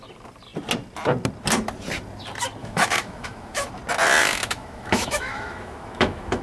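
A door being opened and gone through: a series of sharp clicks and knocks with creaking, and a half-second scraping rush about halfway through.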